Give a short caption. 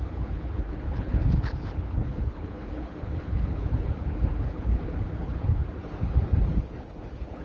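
Wooden rolling pin rolling bread dough on a wooden board.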